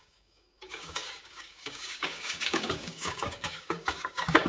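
Packaging rustling and crinkling as items are lifted out of a cardboard delivery box: a busy run of small crackles and handling knocks that starts about a second in, after a moment of dead silence.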